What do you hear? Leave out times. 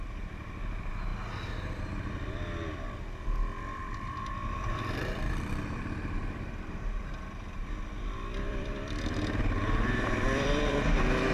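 Honda Africa Twin's parallel-twin engine running under way on a dirt trail, its note rising and falling with the throttle.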